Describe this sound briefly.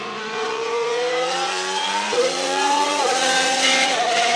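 McLaren MCL34 Formula 1 car's Renault E-Tech 19 1.6-litre turbocharged V6 hybrid engine at speed on track.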